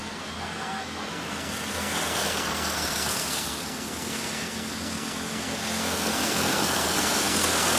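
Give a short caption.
A pack of racing go-kart engines running together on a lap of the track. The sound swells loudly several times as karts come by close and fades in between.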